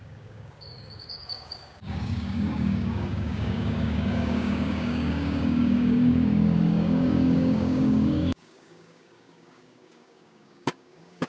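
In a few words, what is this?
engine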